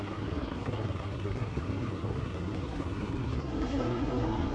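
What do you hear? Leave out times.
Beta XTrainer 300 two-stroke dirt bike engine running on the trail at low revs, picking up briefly several times.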